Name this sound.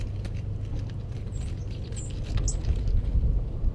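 birds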